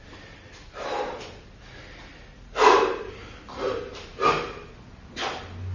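A man breathing hard from the effort of burpees with push-ups: a string of forceful breaths, the loudest about two and a half seconds in.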